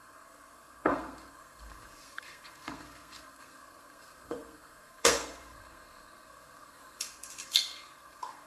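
Kitchen clatter: dishes and utensils knocked and set down on a counter, a string of sharp knocks and clinks with the loudest about five seconds in and a quick cluster near the end, over a faint steady hiss.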